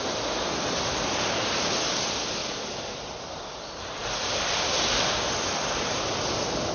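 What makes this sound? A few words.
ocean waves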